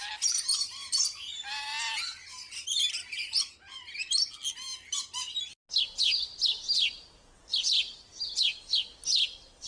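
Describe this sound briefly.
A string of animal sounds cut one after another.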